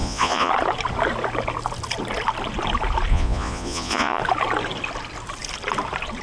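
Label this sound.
canoe paddle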